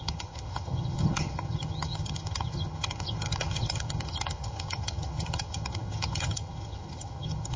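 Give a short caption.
Wood bonfire of split logs crackling.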